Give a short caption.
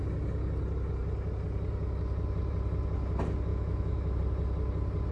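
Idling engine humming steadily throughout.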